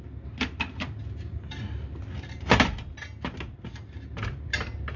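Clicks, taps and clatter of a wire connector being worked onto a terminal pin on an amplifier circuit board, with one louder knock about three seconds in, over a steady low hum.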